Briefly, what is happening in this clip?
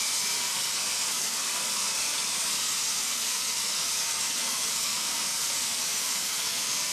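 Rescue helicopter's turbine engines and rotor running on the ground ahead of take-off.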